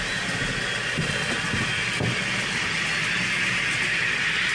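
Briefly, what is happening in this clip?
N-scale model trains running on the layout: a steady whirr of the locomotive motors and metal wheels rolling on the track.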